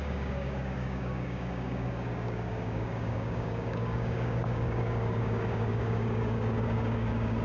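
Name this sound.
car engine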